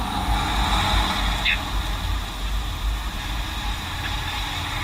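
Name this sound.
traffic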